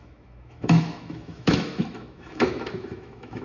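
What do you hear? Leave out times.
Snap latches on a grey ABS plastic electrical enclosure being unclipped and the hinged lid worked open.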